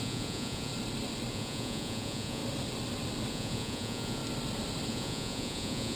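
Steady rush of airflow over a glider's canopy in flight, heard from inside the cockpit, with a faint high tone that comes and goes.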